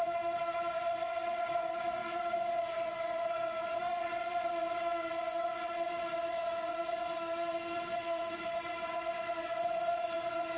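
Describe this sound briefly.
Wingsland S6 pocket quadcopter hovering, its small propellers giving a steady high-pitched whine with a slight waver in pitch.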